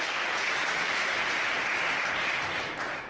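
Arena crowd applauding a won point in table tennis, the clapping dying away over the last second.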